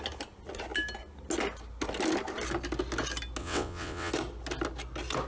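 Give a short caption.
Paper being handled at a craft table: light, irregular clicks, taps and rustles as a cut-out picture card is moved over the pages of a paper journal.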